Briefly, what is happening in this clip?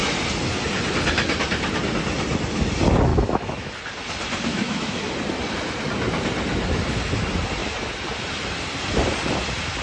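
Freight train of tank wagons passing close behind an electric locomotive: the rumble builds as it arrives.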